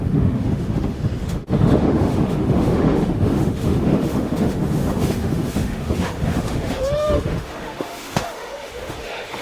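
Wind buffeting the microphone with a loud, low rumble that eases off about seven and a half seconds in, over voices of onlookers. About six and a half seconds in, one person lets out a short rising-and-falling whoop.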